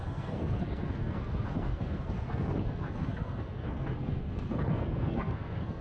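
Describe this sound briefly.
Steady wind noise buffeting the microphone of a camera riding on a moving bicycle, a continuous low rumble with street traffic underneath.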